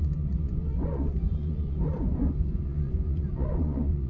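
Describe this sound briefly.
Airbus A320 cabin noise while taxiing: the jet engines give a steady low rumble and hum.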